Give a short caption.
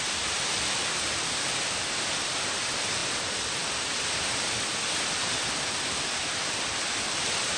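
Tall waterfall pouring onto rocks at its base: a steady, even rush of falling water.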